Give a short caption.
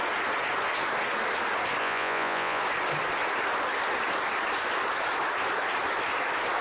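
Large audience applauding, dense and steady throughout.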